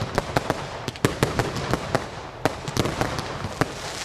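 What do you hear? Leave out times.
A fireworks finale barrage: a dense, unbroken string of bangs and crackling bursts going off in rapid succession.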